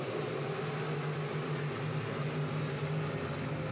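A pack of dirt-track sport modified race cars running together around the oval, their engines blending into one steady, loud drone.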